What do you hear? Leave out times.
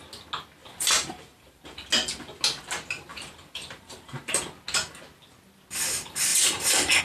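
Close-up eating sounds from people eating crab by hand: irregular wet smacking and sucking, with small clicks as crab shell is picked apart.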